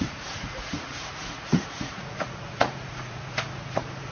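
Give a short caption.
Long wooden rolling pin rolling dough out thin on a floured wooden board.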